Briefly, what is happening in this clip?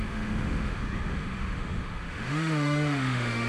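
Sport bike's engine running at a steady cruising note under heavy wind rush on the microphone.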